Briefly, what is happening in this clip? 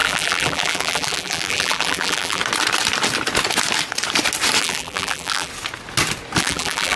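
Shiny plastic-laminate wrapper of a C-ration accessory packet crinkling and rustling irregularly as it is pulled and torn open by hand.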